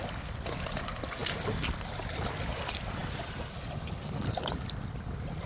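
Steady low wind rumble on the microphone, with a few scattered sharp clicks.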